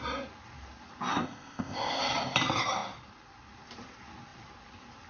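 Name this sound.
frying pan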